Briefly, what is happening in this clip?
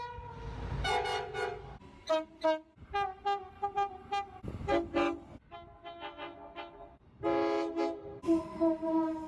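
Train horns sounding a long series of short and long blasts, each several notes together, from more than one train in turn.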